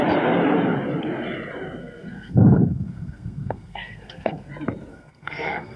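Audience in a lecture hall laughing at a joke, loudest at the start and dying away over about two seconds. A short louder burst comes about halfway through, then a few small knocks.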